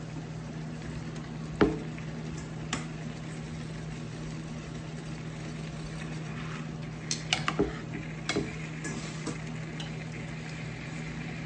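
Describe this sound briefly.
Sauce simmering in a frying pan while metal tongs clink against a stainless steel bowl and the pan as pieces of salmon head are laid in.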